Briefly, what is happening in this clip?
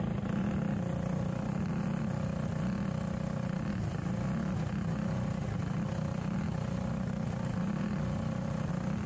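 Racing kart's single-cylinder four-stroke clone engine running hard, heard from on the kart.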